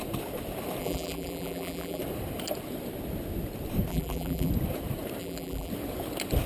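Steady low rumble of wind buffeting the microphone and water moving against the shoreline rocks, with a couple of faint clicks.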